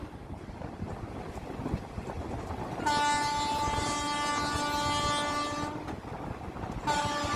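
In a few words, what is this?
train horn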